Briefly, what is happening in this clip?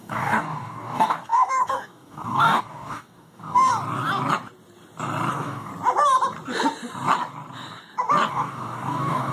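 A Welsh Terrier growling in play as it tugs on a toy, with a baby laughing in repeated short bursts of high giggles.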